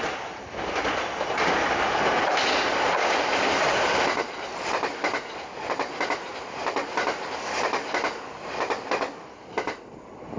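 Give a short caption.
Limited express electric train passing at high speed.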